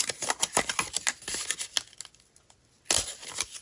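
Cardstock paper strips being handled: crisp rustling and small clicks of paper, a short pause, then one sharp tap a little after three seconds in.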